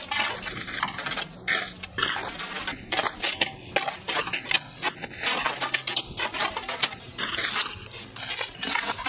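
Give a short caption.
Steel shovel blade scraping and knocking against concrete while fresh concrete is packed tight into a floor trench so no voids are left behind.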